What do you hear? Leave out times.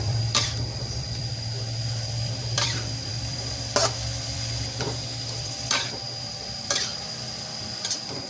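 Shredded young papaya stir-frying in a metal wok: a steady sizzle.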